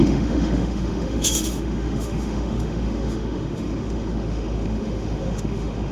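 Steady low engine and road rumble heard from inside the cabin of a van moving at highway speed, with a short hiss about one and a half seconds in.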